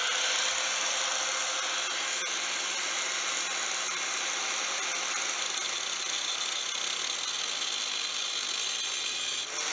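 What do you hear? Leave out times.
Angle grinder in a chop stand spinning up and cutting the steel leaf-spring knife blank.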